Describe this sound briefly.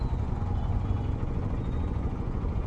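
A Bajaj Pulsar NS200's single-cylinder engine running while riding through town traffic, with wind on the helmet microphone.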